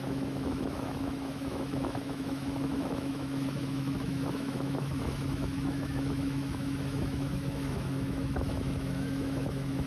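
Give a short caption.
Motorboat engine running at a steady pitch, with rushing wind and water noise over it.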